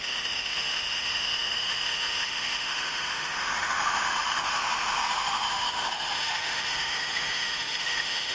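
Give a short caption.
Model diesel train running on garden railway track: the wheels rattle over the rails along with the running of its motor or sound-fitted diesel engine.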